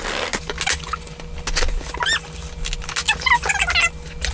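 Scissors cutting packing tape on a cardboard shipping box, and the box being handled: squeaky scraping of tape and cardboard with a couple of sharp clicks about half a second in.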